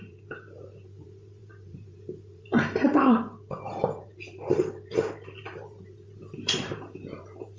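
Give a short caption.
Close-miked chewing of sausage chunks: irregular wet mouth clicks and smacks over a low steady hum.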